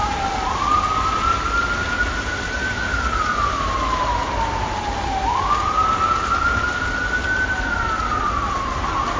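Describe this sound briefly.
Emergency vehicle siren wailing.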